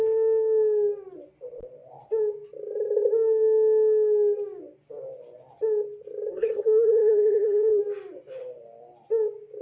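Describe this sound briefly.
Barbary dove (puter) cooing.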